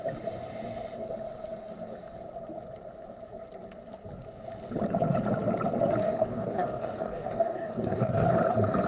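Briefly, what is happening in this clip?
Scuba diver breathing through a regulator underwater.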